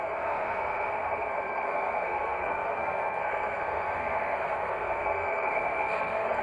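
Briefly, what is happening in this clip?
Model railway locomotive running, its motor and gearing giving a steady mechanical hum with a high whine, heard close up from a camera riding in the cab.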